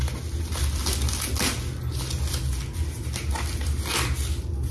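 Thin protective wrapping crinkling and rustling as it is handled and pulled off a handbag strap, with a couple of sharper crackles, the loudest about one and a half seconds in.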